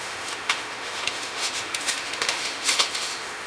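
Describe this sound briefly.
A deck of cards being shuffled by hand: a string of irregular soft flicks and taps.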